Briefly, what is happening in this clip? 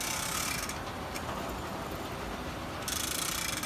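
Steam sawmill machinery running, with a large circular head saw and log carriage making a steady low rumble.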